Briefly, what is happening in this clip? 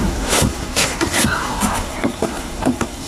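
Irregular clicks and taps as a hand brushes over and presses the controls and trim of a 2012 Range Rover's centre console, about a dozen short knocks spread unevenly.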